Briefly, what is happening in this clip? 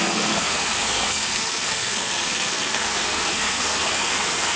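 Jackhammers breaking up asphalt paving: a loud, steady hammering din over the running engine of their portable power unit.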